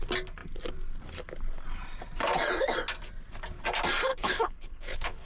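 A person coughing, two harsh bursts about two and three and a half seconds in, among short sharp clicks and knocks.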